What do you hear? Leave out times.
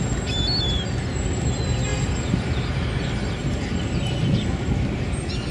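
Steady low rumble of the tugboat and container ship engines on the river, with scattered short, high squeaky calls of gulls.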